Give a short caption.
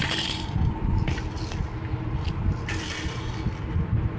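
Irregular knocks, clicks and rattles of plastic toys being handled and knocked about by a baby.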